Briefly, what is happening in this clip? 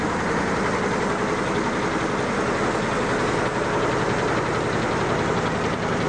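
Raschel warp-knitting machine making anti-hail netting, running steadily with a loud, fast, even mechanical clatter.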